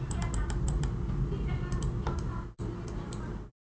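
A run of light, quick clicks from a computer keyboard and mouse over a low steady hum. The sound drops out briefly near the end.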